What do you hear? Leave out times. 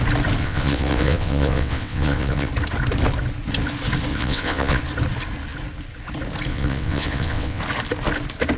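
Wind buffeting the camera microphone, mixed with knobby tyres rolling over a dirt-and-grass trail and light rattles and knocks from the electric mountain bike as it descends.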